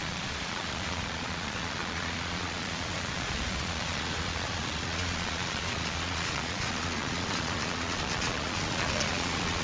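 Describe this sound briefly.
Steady rain falling on a camping tarp, with a few sharp clicks.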